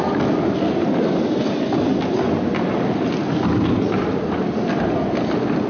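Children's footsteps knocking irregularly on hollow wooden stage risers as a choir moves into place, over a steady background hum of the hall.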